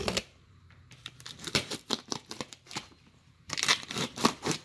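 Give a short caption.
A knife slitting the plastic wrap on a cardboard box and the wrap being torn open, in irregular bursts of scraping and ripping with sharp clicks.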